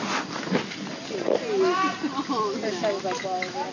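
A few sharp firework pops, the loudest about one and a half seconds in, followed by people's voices in the background from about two seconds on.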